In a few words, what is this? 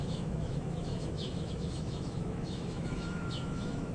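bird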